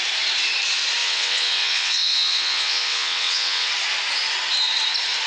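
Steady din of a large, echoing sports hall with several volleyball games going on: a blur of crowd noise with short, high sneaker squeaks on the court floors.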